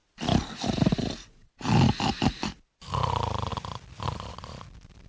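A growling animal sound in three stretches split by brief silences, the last one fading from about four seconds in.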